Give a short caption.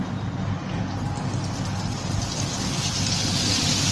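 Battered fish fillet deep-frying in hot oil in an aluminium wok.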